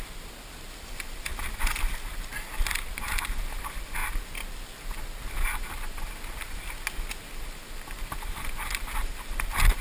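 Mountain bike rolling downhill over a rough, overgrown trail: tyres swishing through grass and the bike rattling over bumps, with wind rumble on the helmet-camera microphone. A sharp knock from a hard bump near the end is the loudest sound.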